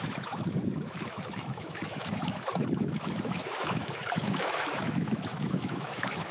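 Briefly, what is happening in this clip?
Small wind-driven lake waves lapping and splashing against shoreline rocks in uneven washes, with gusts of wind buffeting the microphone.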